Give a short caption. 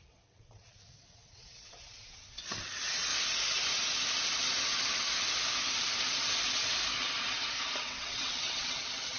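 A single knock.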